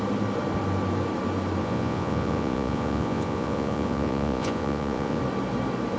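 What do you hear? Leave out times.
Steady airliner cockpit noise: engines and air conditioning running, with a thin steady whine.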